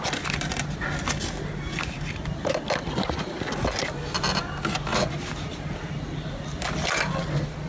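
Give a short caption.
Gloved hands working a rubber PCV hose and its metal hose clamp off the PCV valve: scattered clicks, scrapes and rustles.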